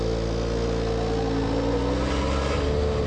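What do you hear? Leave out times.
1978 Puch Sport MK II moped's 50cc two-stroke engine running under way.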